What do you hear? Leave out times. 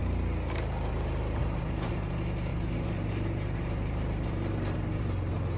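Small engine of a trailer-mounted hydraulic log loader running steadily while the grapple works.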